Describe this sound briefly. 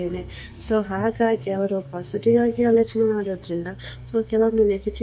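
A voice in short, held, repeated phrases over a low steady drone, with a steady high-pitched whine throughout.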